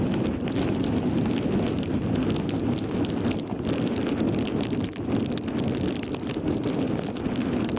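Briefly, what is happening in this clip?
Wind buffeting the microphone.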